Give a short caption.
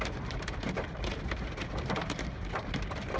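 Hail and rain pelting a car's roof and windshield, heard from inside the cabin: a dense, steady clatter of countless sharp ticks over the low rumble of the moving car.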